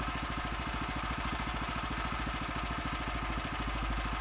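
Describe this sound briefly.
Gas engine of a Woodland Mills HM126 band sawmill idling steadily.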